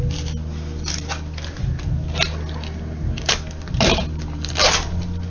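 Trading-card pack wrapper being torn open and crinkled by gloved hands: a string of short, faint crackling tears, the loudest about three and a half seconds in.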